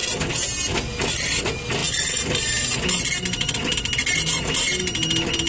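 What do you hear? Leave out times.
Compuprint 3056 dot matrix printer printing its settings page: the print head rattles in rapid, buzzing passes, one line after another, with short breaks between them.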